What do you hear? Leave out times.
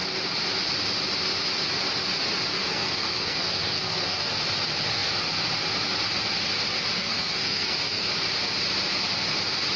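Running machinery of a vapour absorption chiller plant room: a steady, even roar and hiss with a faint low hum beneath it.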